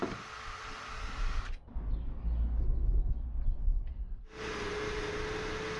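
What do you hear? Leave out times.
Power tools working wooden battens in several separate runs, cut off abruptly between them; in some runs the motor's whine rises and falls in pitch as a cordless drill speeds up and slows down.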